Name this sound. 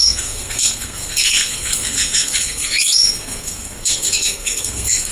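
finches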